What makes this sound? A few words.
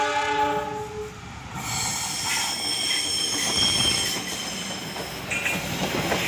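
train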